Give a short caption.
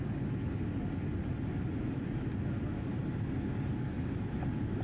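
Steady cabin noise of a Boeing 787-8 in its climb after takeoff: engine and airflow rumble heard from inside the cabin.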